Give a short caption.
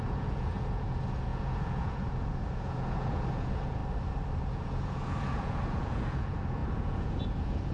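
Engine of a moving road vehicle running at a steady pace, a low even hum under road and wind noise.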